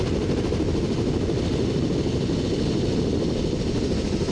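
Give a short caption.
Helicopter in flight, heard from on board: a loud, steady rumble of rotor, engine and rushing air.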